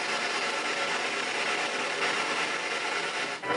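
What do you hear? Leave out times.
Steady hissing static from a ghost box (spirit box), a radio-based device that hisses.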